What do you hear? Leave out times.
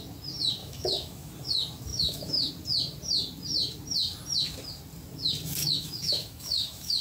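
A small bird calling over and over.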